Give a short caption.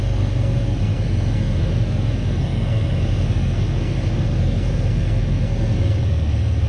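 FK14 Polaris light aircraft's engine and propeller heard from inside the cockpit, a loud, steady low drone that shifts in pitch a few times.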